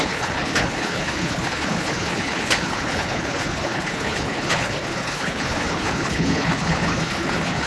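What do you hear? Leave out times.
Heavy rain pouring steadily.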